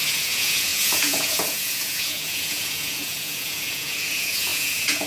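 Raw chicken pieces sizzling as they fry in hot oil in a metal kadhai, with a steady hiss, while a spatula stirs them and knocks against the pan a few times.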